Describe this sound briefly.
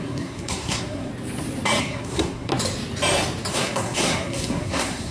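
Metal chopsticks and kitchen scissors clinking and tapping against a stainless-steel naengmyeon bowl as cold buckwheat noodles are lifted and cut, in scattered sharp clicks.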